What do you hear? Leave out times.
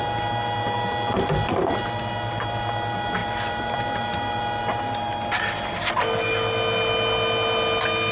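Canon Selphy CP1300 dye-sublimation photo printer running mid-print: a steady motor whine as the paper is fed out and drawn back in between colour passes.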